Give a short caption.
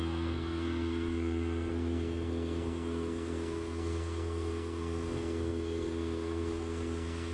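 Small outboard motor on an inflatable dinghy running steadily at speed, with water rushing and spraying past the hull.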